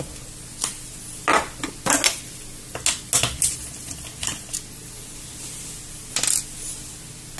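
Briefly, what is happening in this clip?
Scattered small clicks and taps of a screwdriver and tiny screws being worked out of a laptop display's hinge.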